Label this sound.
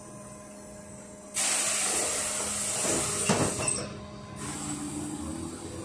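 air brake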